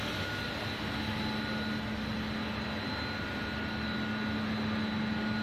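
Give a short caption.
Wheat snack extruder processing line running.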